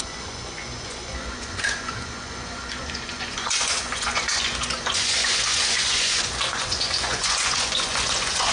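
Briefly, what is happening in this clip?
Kitchen cooking sounds.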